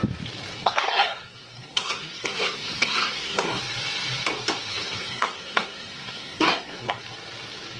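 Chopped okra frying in hot oil in a kadhai, sizzling steadily from about one and a half seconds in as it is stirred, with repeated scrapes and knocks of the spatula against the pan.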